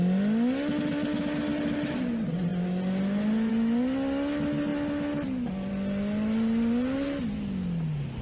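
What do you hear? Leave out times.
Car engines in turn. First a Renault Clio's engine revs up and down through several pulls, with a faint high whistle rising on each pull. After an abrupt cut comes a steady engine drone with a deep rumble.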